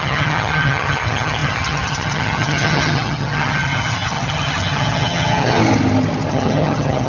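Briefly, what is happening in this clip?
Street traffic: motor vehicles running by.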